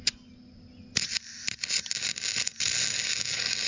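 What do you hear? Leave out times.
Electric arc welding on a metal ramp frame: the arc crackles and sizzles.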